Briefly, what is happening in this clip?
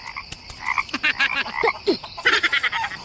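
Frogs croaking in repeated short calls, over a steady high trill and scattered clicks, as night ambience.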